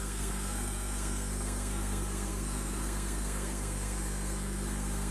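A fishing boat's engine running steadily under way: an even low hum, over a steady hiss of wind and water rushing past.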